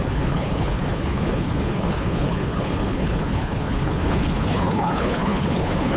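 Steady rush of wind buffeting the microphone together with rushing water.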